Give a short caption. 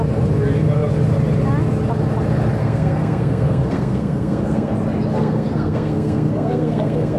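Steady droning hum of an airliner cabin during boarding, with passengers talking indistinctly in the aisle.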